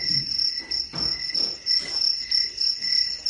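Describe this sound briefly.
Crickets chirping steadily in even pulses at two pitches.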